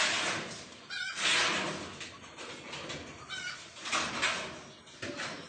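Corrugated roofing sheet scraping and grating as it is shifted by hand against the roof frame, in a run of loud rasping surges about one a second.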